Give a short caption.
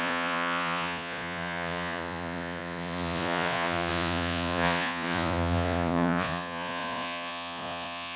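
A historic rally car's engine, worked hard through a tight hairpin: the revs climb and drop again and again as the driver shifts gears, brakes and accelerates.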